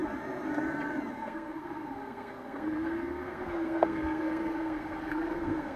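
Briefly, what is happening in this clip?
Underwater pool sound picked up by a submerged camera: a constant wavering hum that drifts up and down in pitch, with scattered clicks and knocks.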